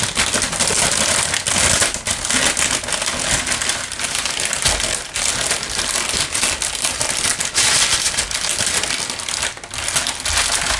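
Clear plastic baggies of diamond painting drills crinkling as they are handled and packed together, a continuous crackling with many small rustles.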